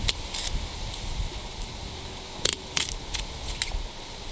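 Fillet knife slicing along a mutton snapper's backbone, with scattered light ticks as the blade passes over the bones, over a steady low rumble.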